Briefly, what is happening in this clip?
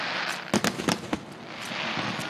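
Professional display fireworks: an irregular string of sharp bangs from bursting shells and mines.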